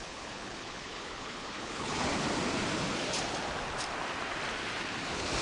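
Sea surf breaking and washing up over a pebble beach, a steady rushing that swells louder about one and a half seconds in as a wave comes in.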